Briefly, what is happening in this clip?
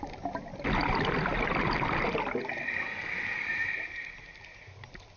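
A scuba diver breathing underwater.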